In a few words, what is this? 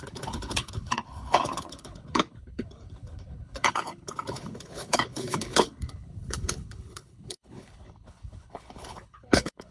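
cookware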